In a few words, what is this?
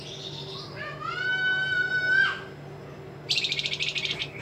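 songbird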